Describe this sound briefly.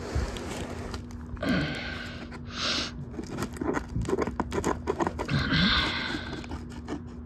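Cardboard shipping box being opened by hand: packing tape tearing in several short rips, with cardboard scraping, crinkling and handling clicks in between. A faint steady hum runs underneath.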